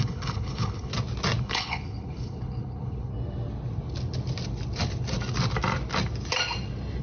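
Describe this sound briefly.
Kitchen knife cut down an ear of fresh corn on the cob, stroke after stroke.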